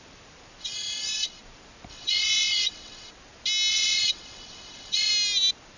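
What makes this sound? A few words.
electronic buzzer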